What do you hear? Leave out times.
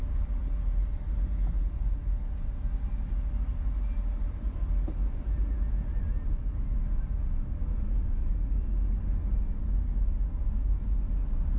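Steady low rumble of a car driving on a highway, heard from inside the cabin, with a faint steady hum above it.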